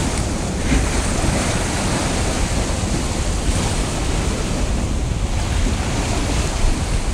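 Sea waves washing and breaking against the stone blocks at the water's edge, a steady surging hiss, with wind rumbling on the microphone.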